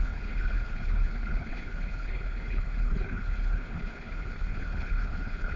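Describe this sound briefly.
BMW F650GS motorcycle riding steadily along a gravel road: engine running at an even cruise, mixed with wind buffeting the microphone.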